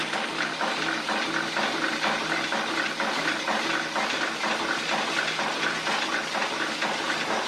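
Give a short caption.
Ammunition production machinery running: a continuous dense metallic rattling and clatter with a hiss, like metal cases moving through feeders.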